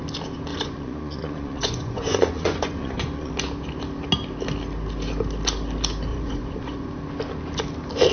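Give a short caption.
Close-miked chewing and biting of braised chicken giblets, with many short sharp clicks scattered throughout, over a steady low hum.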